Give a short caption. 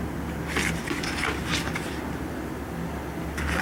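Cardboard hang tags on a jersey being flipped and handled.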